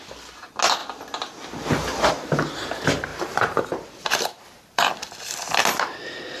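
Small metal drill bits clinking and rattling as they are handled and sorted, with a few sharp clicks spread through.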